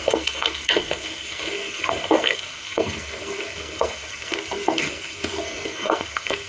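A spatula scraping and knocking irregularly against a metal pot as mutton korma masala is stir-fried (bhuna), over a steady sizzle of the meat frying in oil and ghee.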